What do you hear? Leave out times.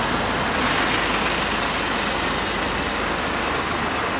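Busy city-street traffic: a steady rumble of car and bus engines and tyres passing on the road.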